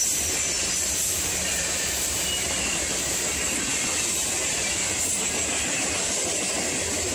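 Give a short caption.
Freight train of covered hopper cars rolling past at speed: a steady, loud rumble and clatter of steel wheels on the rail.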